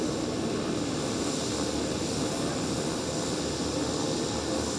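Twin Pratt & Whitney PT6A turboprop engines of a Beechcraft 1900 running as it taxis: a steady engine drone with a thin, high whine over it.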